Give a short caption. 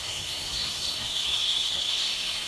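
Rainforest ambience: a steady high insect drone, with a bird repeating a short call several times, a quick falling whistle that settles on a held higher note.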